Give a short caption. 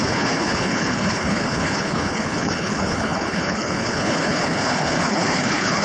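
Ocean surf breaking and washing up a sand beach, mixed with the rush of creek water running out into the sea.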